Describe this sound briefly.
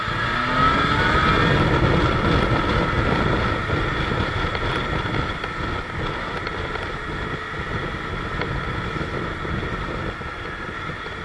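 Motorcycle engine and wind rush as heard from the bike itself.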